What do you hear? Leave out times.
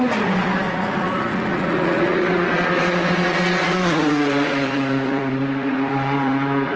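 Ford GT GTE race car's 3.5-litre twin-turbo V6 at speed on track, its pitch climbing and dropping sharply several times through gear changes as the car passes.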